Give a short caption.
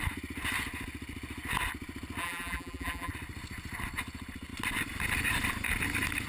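Dirt bike engine running and revving up and down over rough ground.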